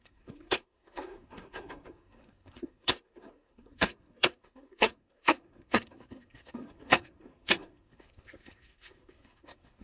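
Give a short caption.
Manual hand staple gun firing staples one after another, driving them through chicken wire into the wooden frame.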